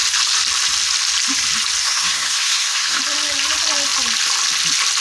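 Whole small frogs frying in hot oil in an aluminium wok, giving a steady sizzle.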